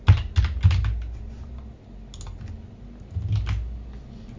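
Typing on a computer keyboard: irregular key clicks, a quick cluster in the first second and more scattered through the rest.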